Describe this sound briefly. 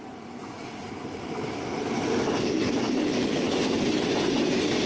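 Trenitalia passenger train approaching and running past along the platform: wheel and coach rumble growing louder.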